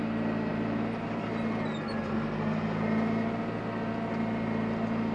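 Tractor engine running with a steady drone, heard from inside the cab, while it pulls and drives a four-rotor hay rake.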